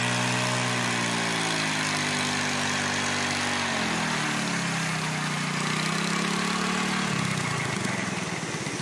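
Hero Glamour motorcycle's single-cylinder engine running steadily, its pitch dropping about three and a half seconds in and then wavering up and down, while the loaded trolley bed is raised hydraulically to tip out sand and gravel.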